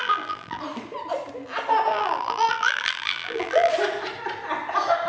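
A baby laughing hard: hearty belly laughs in repeated short bursts.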